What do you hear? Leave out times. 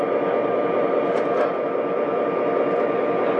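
Lionel O-gauge toy train creeping slowly forward on its track: a steady running noise of the locomotive and cars rolling on the rails, with a constant thin tone underneath.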